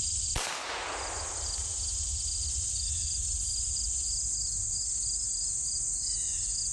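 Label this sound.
pistol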